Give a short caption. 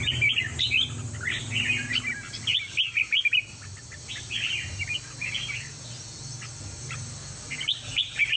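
Caged red-whiskered bulbul singing.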